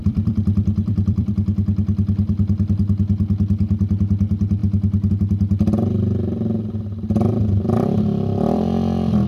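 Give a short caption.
Yamaha Sniper 155's single-cylinder four-stroke engine breathing through an SC Project S1 full-system exhaust, idling with a rapid, even pulsing.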